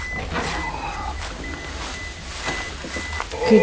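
A parked van's warning chime, a soft high beep repeating about twice a second, sounding while the driver's door stands open, over a low rumble.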